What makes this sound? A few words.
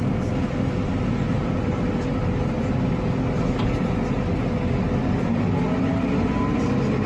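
tractor engine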